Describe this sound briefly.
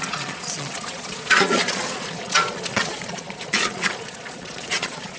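Water poured in a steady stream into a large aluminium pot of chicken masala, splashing into the gravy as the water for the biryani is added. A few sharp knocks, metal on metal, sound against the pot along the way.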